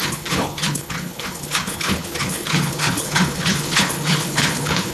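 A Rhodesian ridgeback's paws pattering on a moving ProForm treadmill belt in a quick, even rhythm of about four to five steps a second, over the treadmill's steady motor hum.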